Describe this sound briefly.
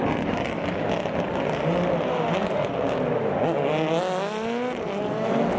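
Rally car engines running hard on the circuit, revving up and shifting gear, so the pitch climbs and drops back over and over. At times more than one car is heard at once.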